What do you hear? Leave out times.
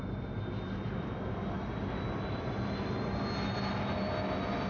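Four diesel-electric freight locomotives working in multiple, hauling a long train.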